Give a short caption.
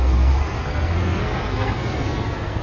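Steady low vehicle rumble.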